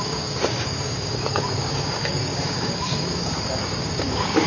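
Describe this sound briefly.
Steady insect chorus of crickets or cicadas: two continuous shrill, high-pitched tones, with a few faint scattered clicks.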